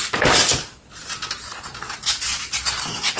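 Pages of a hardcover book being turned by hand: paper swishing and rustling, with a light knock about half a second in and another page turn near the end.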